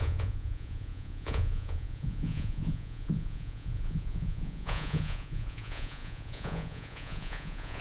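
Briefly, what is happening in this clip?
Metal spatula knocking and scraping against a skillet as soy-glazed fish fillets are worked in the pan to keep them from sticking, several separate knocks over a steady low hum.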